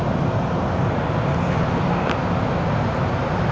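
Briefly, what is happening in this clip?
Steady hum and rumble of an MTR M-Train heard inside the passenger car.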